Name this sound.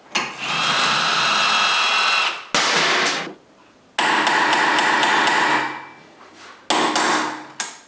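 hammer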